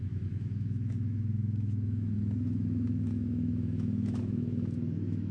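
An engine running steadily with a low, fluttering hum that grows a little louder about a second in, then cuts off suddenly near the end.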